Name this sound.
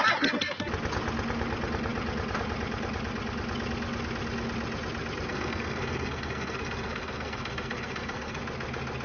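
diesel engine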